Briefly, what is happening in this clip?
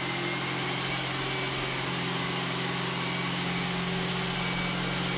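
iRobot Roomba s9 robot vacuum running.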